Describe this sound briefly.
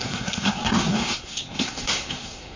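Cardboard box being opened by hand: packing tape slit with a box cutter and cardboard flaps pulled open. Irregular scraping rasps.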